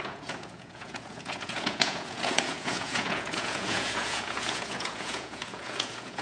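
Rustling handling noise with many short light clicks and a few sharper knocks, from hands working with the meat, paper and wire.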